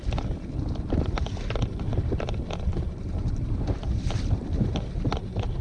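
Wind buffeting the microphone over the low, steady running of a small boat's outboard motor, with many irregular sharp knocks and slaps as the inflatable dinghy rides the chop.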